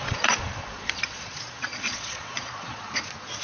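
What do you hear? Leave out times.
Small garden hoe scraping and chopping through soil to cut out grass: faint, scattered scrapes and ticks.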